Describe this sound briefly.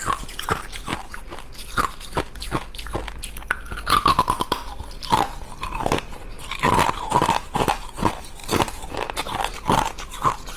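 Hard ice cubes being bitten off a frozen clump and chewed.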